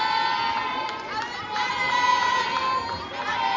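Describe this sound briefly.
Crowd in a sports hall cheering, with several high-pitched voices shouting long, drawn-out calls over the background noise.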